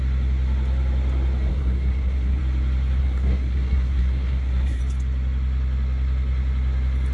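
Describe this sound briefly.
Rollback tow truck's engine idling steadily, with a few short clicks as the wheel tie-down straps are handled.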